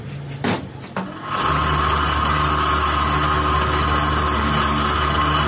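Two sharp knocks about half a second in, then a bench grinder's wire wheel starts up and runs steadily, a loud motor hum with a constant scratching hiss as it brushes rust off the ball stud of a steering tie rod end.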